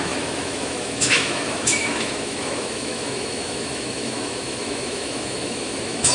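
Automatic paper core tube cutting machine running steadily with a thin high whine, with two short sharp noisy strokes about a second and a half and one and a half seconds in, and a louder noisy burst with a falling high tone near the end.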